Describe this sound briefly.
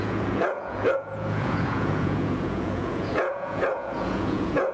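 A dog barking at the street in short, repeated barks.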